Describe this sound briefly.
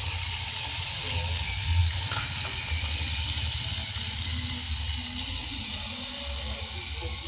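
1/10-scale RC crawler truck driving over gravel: its electric motor and gears whir steadily while the stones crunch under the tyres.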